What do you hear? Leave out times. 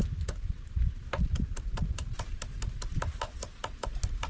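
Knife chopping food on a wooden board.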